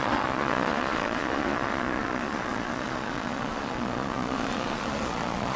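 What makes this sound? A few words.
motorcycle engine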